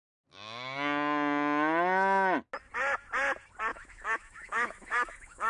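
A cow moos once, a long call that rises and then falls in pitch. After an abrupt cut, mallard ducks quack in a quick series, about three quacks a second.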